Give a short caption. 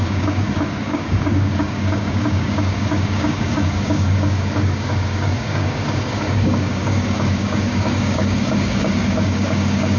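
Seydelmann K120 bowl cutter running empty, its stainless bowl turning.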